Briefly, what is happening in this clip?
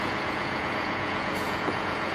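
Concrete mixer truck running, its diesel engine giving a steady, even noise without breaks.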